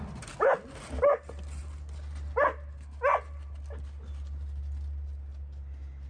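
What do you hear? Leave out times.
A dog barking.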